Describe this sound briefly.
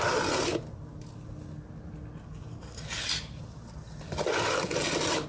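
Steel mason's trowel scraping and knocking against mortar and concrete block.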